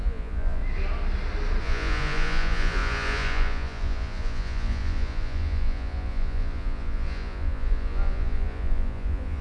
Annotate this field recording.
Cahors, Eglise Saint-Barthélémy.